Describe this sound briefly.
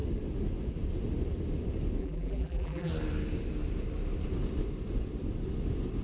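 Steady low rumble of a BMW F 700 GS motorcycle riding along, its parallel-twin engine mixed with wind on the helmet-camera microphone.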